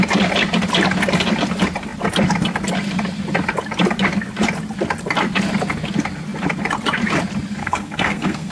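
Russell Hobbs Chester Grind & Brew drip coffee machine brewing: bubbling away with irregular pops and gurgles as coffee comes into the glass jug, over a steady low hum.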